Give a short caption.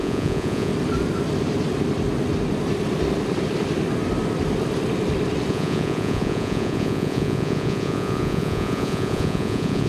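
Radial piston engines of a Boeing B-17G Flying Fortress (Wright R-1820 Cyclones) running on the ground, a low, steady, even drone.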